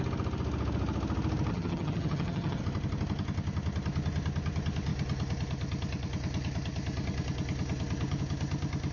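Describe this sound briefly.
2004 Honda VTX1300's V-twin engine running on a start-up test.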